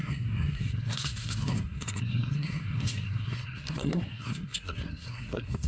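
Macaques feeding on mangoes: a short rising call about four seconds in, a fainter one earlier, and scattered small clicks of handling and biting the fruit, over a steady low rumble.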